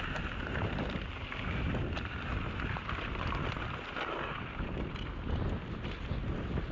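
Mountain bike riding over a dirt forest trail: wind rumbling on the camera microphone, with the tyres rolling over dirt and leaves and small rattling clicks from the bike over bumps.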